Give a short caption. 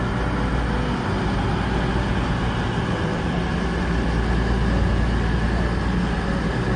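Underfloor diesel engines of CrossCountry Voyager diesel multiple units running at the platform: a loud, steady low rumble with a constant engine hum that swells and eases slightly.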